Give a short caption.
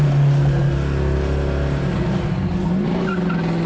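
427-cubic-inch stroked LS3 V8 of a 1969 Camaro revving hard, heard from inside the cabin. Its pitch climbs and falls several times.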